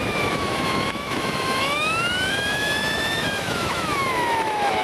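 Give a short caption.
Motorcycle engine whine.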